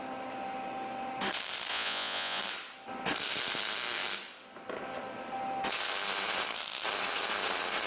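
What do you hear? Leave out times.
MIG welding on heavy steel.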